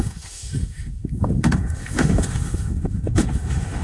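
Small paddled boat on open water: water sloshing and splashing around the hull, with several sharp knocks from the paddles. A heavy low rumble of wind on the microphone runs underneath.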